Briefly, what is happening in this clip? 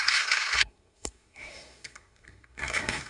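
Plastic toy trains and track being handled.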